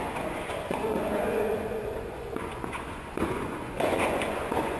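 Tennis ball being struck by rackets and bouncing on the court during a rally: about five sharp pops at uneven spacing, most of them under a second or two apart.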